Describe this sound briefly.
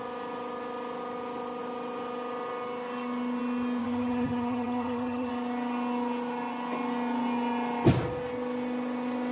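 Hydraulic coir pith block press running: a steady hum of its electric motor and hydraulic pump.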